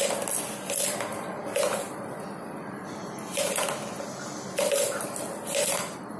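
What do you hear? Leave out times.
Plastic ball clicking and knocking around the track of a three-tier plastic cat track-tower toy as a cat bats at it: about ten sharp clicks at irregular intervals, each with a brief hollow ring.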